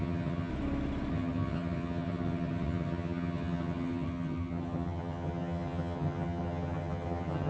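Boat engine running steadily with a low, even pulse, growing louder a little past halfway.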